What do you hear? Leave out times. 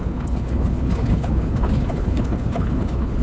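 A vehicle's cabin noise while driving.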